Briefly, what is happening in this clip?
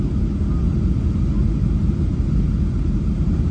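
Steady low rumble of a Boeing 737-800's CFM56 engines and rushing air, heard inside the passenger cabin during the descent to land.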